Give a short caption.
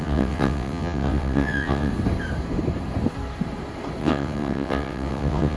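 A steam-hauled heritage passenger train's coaches running along the track, heard from an open carriage window: a steady rumble with the wheels clacking over rail joints.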